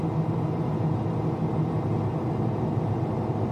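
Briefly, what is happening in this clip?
Dark, eerie horror ambience: a steady, dense low drone of many held tones, with no distinct events.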